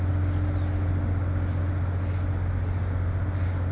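A steady low mechanical hum under a constant hiss.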